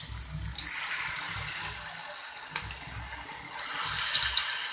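Spinach and chickpea-flour batter koftas sizzling in hot oil in a frying pan, a steady hiss, with a few light clicks as more batter is spooned into the pan.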